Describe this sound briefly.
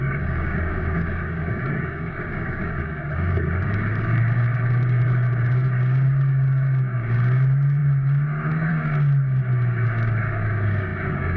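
Ministock dirt-track race car's engine, heard from inside the cockpit, running hard around the track.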